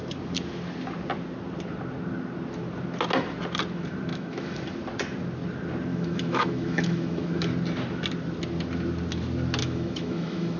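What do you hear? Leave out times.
Irregular metallic clicks and clinks of hand tools and parts as a throttle cable and bracket are fitted to a riding mower engine's carburetor linkage, over a faint steady low hum.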